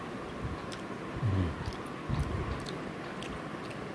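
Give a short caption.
A person biting into and chewing a peeled hard-boiled egg close to the microphone: irregular soft mouth sounds with a few small clicks.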